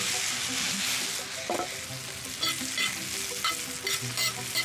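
Grated potato frying in butter in a cast-iron pan, sizzling steadily. From about halfway through, a spatula scrapes and taps against the pan several times as the hash brown is pressed flat.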